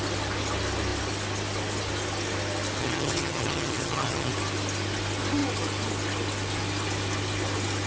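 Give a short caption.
Aquarium water trickling steadily over a constant low hum.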